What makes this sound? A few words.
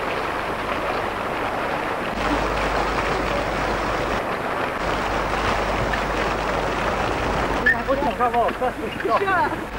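noise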